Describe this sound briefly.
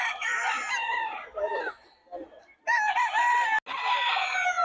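Gamecocks (fighting roosters) crowing again and again, one crow overlapping the next with only brief lulls.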